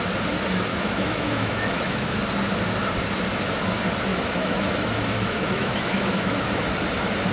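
Steady rush of water from the water park's pools and falls, with a faint murmur of voices underneath.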